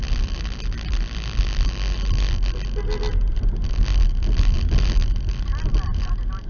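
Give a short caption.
Car interior road and engine noise picked up by a dashcam microphone while driving.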